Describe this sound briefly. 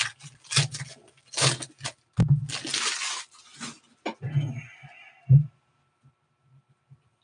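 Foil trading-card pack wrappers crinkling and being torn open by hand, in repeated spells with short pauses, with low knocks of handling on the table.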